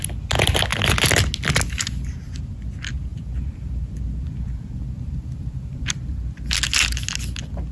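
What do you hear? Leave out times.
Clear plastic storage compartments of small nail charms being handled, the charms rattling against the plastic in clattering bursts.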